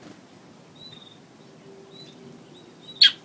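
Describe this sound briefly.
A 13-day-old large-billed seed finch (twatwa) fledgling fluttering and flapping about an aviary in short, separate flurries of wingbeats.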